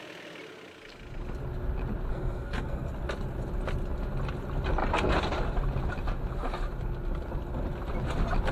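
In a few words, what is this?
truck engine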